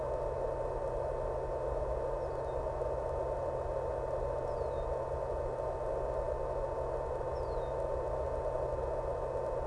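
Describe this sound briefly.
Steady radio static.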